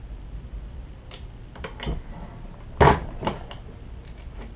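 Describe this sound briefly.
Hornady single-stage reloading press cycled to seat and crimp a bullet in a .44 Magnum case: a few light clicks.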